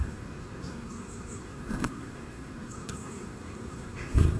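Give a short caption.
Small woodland birds, a Eurasian nuthatch and a coal tit, feeding on seed on a gravel path: a few sharp pecks and taps on seed and stones, with brief wing flutters and rustles as they land and leave. Faint, short, high bird calls sound in the background.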